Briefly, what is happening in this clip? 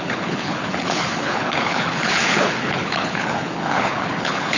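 Ice hockey skates scraping and carving on the ice, with sharp clacks of sticks striking pucks.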